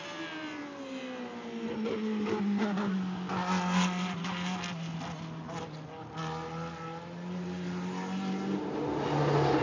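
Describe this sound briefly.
Tyrrell 012's Cosworth DFY V8, a short-stroke Formula 1 engine, running: the revs drop and climb again through several gear changes.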